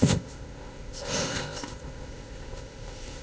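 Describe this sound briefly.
Stacks of trading cards handled and moved on a tabletop.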